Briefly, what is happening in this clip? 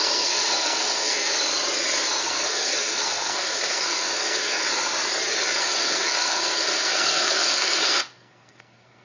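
Aerosol whipped cream can spraying cream into a bowl.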